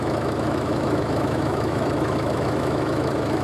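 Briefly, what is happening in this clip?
Tractor engine running steadily on the move, heard from the tractor itself close to its upright exhaust stack.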